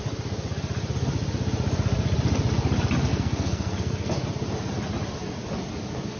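A motor engine running with a steady low pulsing, swelling louder around the middle and then fading again.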